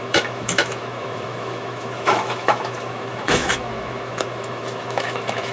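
Sparse, irregular clicks and taps, like computer keyboard keys or a mouse, about eight in all; the loudest is a heavier tap with a low thump a little past halfway. A faint steady hum runs underneath.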